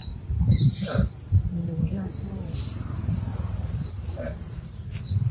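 Shrill, high-pitched animal calls, chirping in several bursts with a longer stretch about two and a half seconds in.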